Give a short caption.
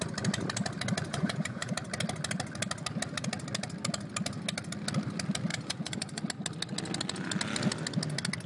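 Orange County Choppers custom chopper motorcycle engine running at idle through its exhaust with a steady pulsing beat.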